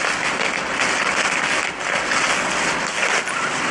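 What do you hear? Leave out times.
Plastic bubble-wrap packaging crinkling and tearing as it is pulled open by hand.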